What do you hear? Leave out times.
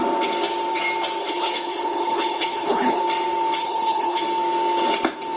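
Stator-dismantling machine running with a steady hum, with frequent metal clinks and clanks as copper windings are pulled out of an electric-motor stator.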